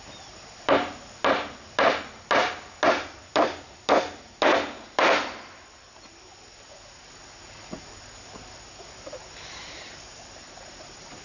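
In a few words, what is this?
wood striking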